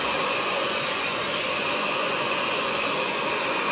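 Hot-air multi-styler with an air-curling barrel attachment running, a steady whoosh of its fan blowing air at a constant level.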